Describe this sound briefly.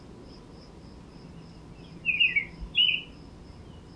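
A songbird sings short, bright phrases.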